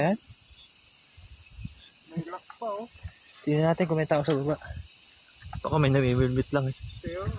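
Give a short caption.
Loud, steady, high-pitched chorus of insects droning without a break.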